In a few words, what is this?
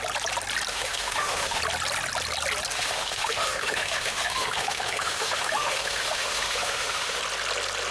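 stream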